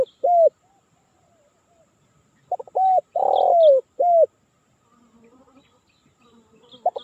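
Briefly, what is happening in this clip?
Spotted dove (tekukur) cooing: a phrase of three or four cooing notes.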